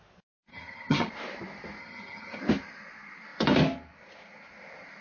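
Three knocks and clatters of a metal pot of tar and the tool in it being handled, the last the loudest, over a faint steady hiss.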